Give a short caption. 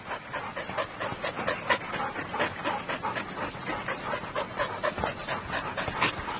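Several dogs panting with quick, irregular breaths.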